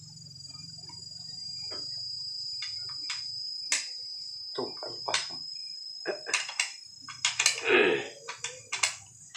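Scattered sharp clicks and taps of metal as a motorcycle exhaust muffler is handled and worked on by hand, over a steady high-pitched whine and a low hum. A louder sound with a falling pitch comes about seven and a half seconds in.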